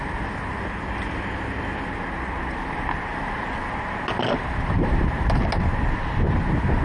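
Wind buffeting the microphone. From about four seconds in come several sharp clicks and knocks as gloved hands handle the plastic air intake box and trim in the engine bay, the loudest click near the end.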